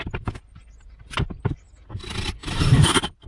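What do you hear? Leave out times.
Irregular knocks, clicks and scrapes of tools and plywood being worked on a steel bed frame.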